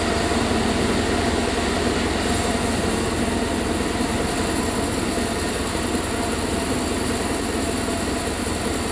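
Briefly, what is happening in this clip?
Band sawmill running steadily while sawing a sonokeling (Indian rosewood) log into slabs. A loud, even mechanical drone with several held tones.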